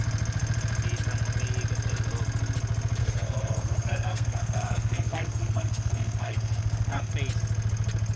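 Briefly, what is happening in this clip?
Yamaha Sniper 150's single-cylinder four-stroke engine running.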